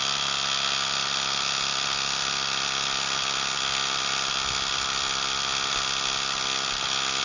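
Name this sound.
impact wrench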